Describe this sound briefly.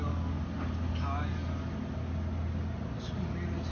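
Steady low hum of a glass-door drink cooler's refrigeration unit running, with faint voices in the background.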